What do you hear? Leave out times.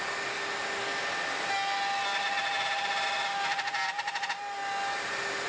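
Bosch GOF 1250 CE plunge router running under load, cutting box-joint fingers in tulipwood through a jointing jig template.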